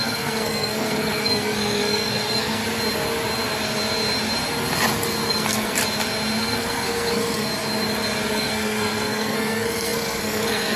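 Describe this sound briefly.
Bagless upright vacuum cleaner running steadily over a carpet rug, sucking up confetti and sequins.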